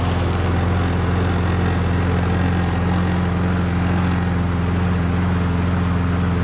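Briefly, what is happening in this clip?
Toro Recycler lawn mower's Briggs & Stratton Quantum 6.75 single-cylinder engine running steadily at speed.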